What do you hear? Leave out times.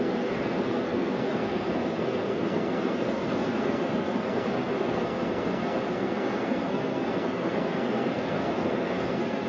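Long freight train of tank wagons rolling past, a steady noise of wheels on rails with several steady tones running through it.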